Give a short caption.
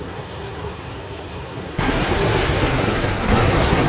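Steady rushing wind and sea noise of a ship under way.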